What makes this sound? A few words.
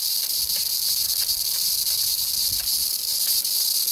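steam engine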